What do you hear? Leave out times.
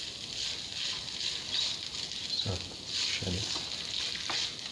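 Sliced shallots and ginger sizzling in hot oil in a pan, with a spatula scraping and tapping against the pan as they are stirred. A few sharper knocks come along the way.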